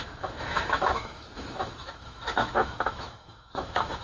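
Scattered light clicks and taps of small engine parts being handled as a lawnmower engine's linkage and breather tube are put back together.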